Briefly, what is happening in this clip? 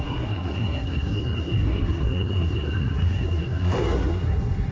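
Low rumble of a Singapore MRT train.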